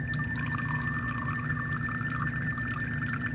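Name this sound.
faucet water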